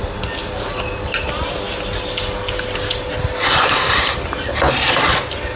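Eating sounds: stir-fried instant noodles being slurped and chewed, with scattered light clicks of chopsticks and a spoon against a metal tray.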